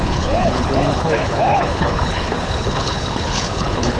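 Wind rumbling steadily on the microphone aboard a sailboat under way, with faint, quiet speech in the background.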